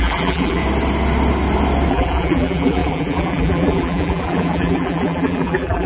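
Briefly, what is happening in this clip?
ČD class 842 diesel railcar pulling away with two coaches: its diesel engine works hard as the train gathers speed.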